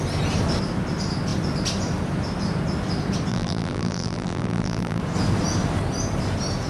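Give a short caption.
Ambient outdoor sound fading in after a moment of silence: small birds chirping, short high calls repeating again and again over steady low background noise.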